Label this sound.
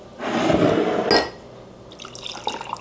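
liquid pouring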